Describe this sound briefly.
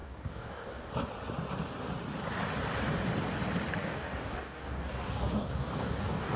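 Sea waves breaking and washing up over a pebble beach.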